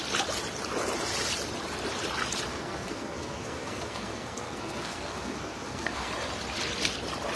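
Shallow flowing water rushing steadily, with soft splashes of a person's wading steps through it.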